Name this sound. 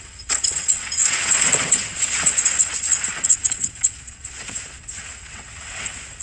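kissing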